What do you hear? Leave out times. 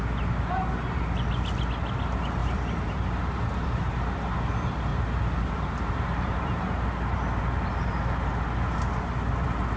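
Outdoor ambience.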